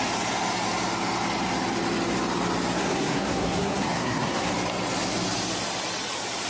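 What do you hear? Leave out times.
Cummins diesel engine of a Doosan 9/300 portable air compressor running steadily, a loud even rush of noise over a steady engine hum.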